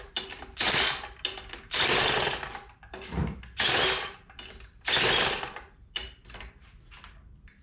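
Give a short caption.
Small two-stroke leaf blower engine, running on nitromethane RC car fuel, pull-started again and again with its recoil cord.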